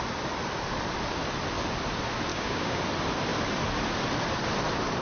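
Steady rush of a rocky mountain river running fast over stones in white-water rapids.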